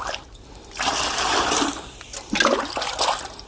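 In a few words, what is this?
pouring water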